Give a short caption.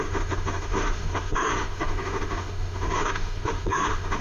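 Fine nib of a Jinhao Centennial fountain pen writing quickly across notebook paper, making an irregular run of light scratchy strokes. It is the audible feedback of a fine nib, which is not scratchy.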